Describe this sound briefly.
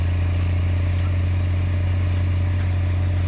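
Diesel engine of a motor scraper (earthmover) running at steady revs as the machine drives along: a constant low drone that does not rise or fall.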